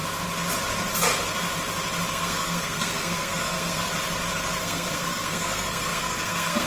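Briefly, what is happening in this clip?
A machine running steadily: a constant hum with a high whine and hiss.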